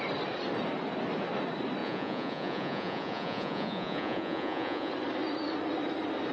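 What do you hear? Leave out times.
A StuG III assault gun being dragged on its steel tracks and running gear behind a heavy wheeled tractor whose diesel engine is under load. It makes a steady, dense metallic noise with a thin high whine running through it.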